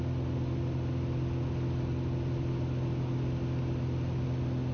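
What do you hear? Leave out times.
Cessna 182's piston engine and propeller droning steadily inside the cabin, at climb power during a missed-approach climb.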